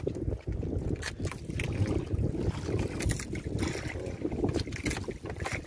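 Wind buffeting the microphone over sea water sloshing against the side of a small wooden fishing boat, with scattered small knocks.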